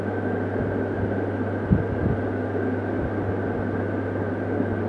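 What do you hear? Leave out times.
Steady background hum and whir with no speech, with a few light knocks of a metal spatula on a steel reballing stencil.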